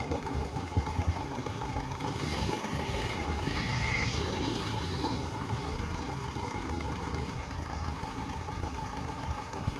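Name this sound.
truck engine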